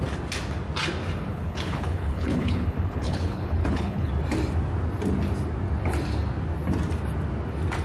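Footsteps on a hard floor, roughly one step a second, over a steady low rumble.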